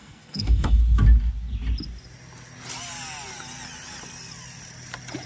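Heavy low thumps and rumbling for about a second and a half, then a steady low hum of a boat's outboard motor running.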